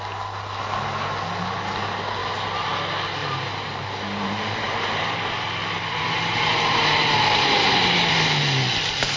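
Car engine and street traffic: a car drives past, growing louder to a peak a little past the middle and falling in pitch as it goes by, over a steady low hum.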